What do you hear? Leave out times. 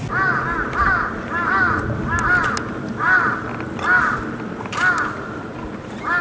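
A crow cawing repeatedly.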